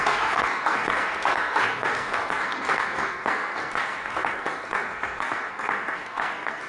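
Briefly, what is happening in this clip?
Audience applauding, with sharp individual claps standing out.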